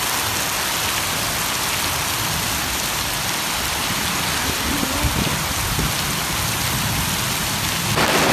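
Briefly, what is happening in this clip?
Heavy rain pouring onto pavement and a road, a steady hiss.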